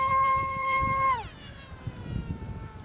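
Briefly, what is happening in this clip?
Electric motor and propeller of a radio-controlled model plane whining at a steady high pitch under power.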